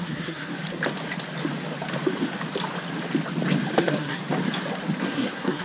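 Water lapping and slapping against a small fishing boat's hull, with wind on the microphone and scattered light knocks and clicks.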